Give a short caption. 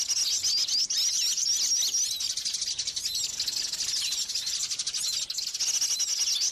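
Bird-lure recording of many small birds chattering, with Eurasian tree sparrows squabbling among them: dense, rapid, high chirping.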